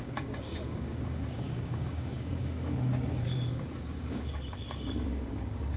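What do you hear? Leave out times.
Street ambience: a steady low rumble of road traffic.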